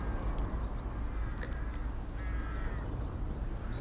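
Birds calling over a low steady rumble: a longer call about halfway through, then short high chirps near the end.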